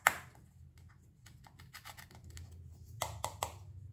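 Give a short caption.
Knife cutting fresh produce on a cutting board.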